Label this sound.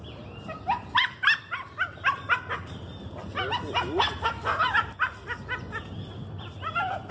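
dog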